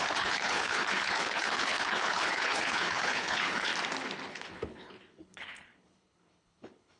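Audience applauding, dying away about four and a half seconds in, followed by a few faint clicks.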